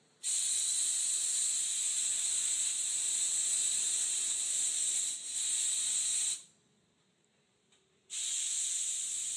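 Compressed air from an air compressor's hose hissing in two long blasts. The first starts about half a second in and lasts about six seconds, dipping briefly near its end. After a short pause, the second starts near the end.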